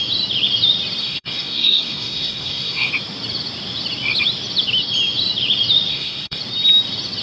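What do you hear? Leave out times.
Evening frog chorus ambience.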